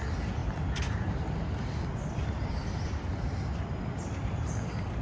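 Birds chirping in short calls now and then over a steady low rumble, with one sharp click about half a second in.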